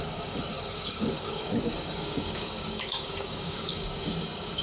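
Water running from a kitchen faucet into a stainless steel sink, faint and steady, as a wet puppy is rinsed. A couple of short clicks come about three seconds in.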